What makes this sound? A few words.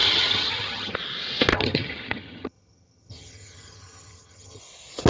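fireworks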